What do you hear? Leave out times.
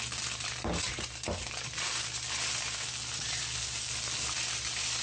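Crab, onion and garlic mixture sizzling in butter in a frying pan while a slotted spatula stirs breadcrumbs through it, scraping and pushing against the pan.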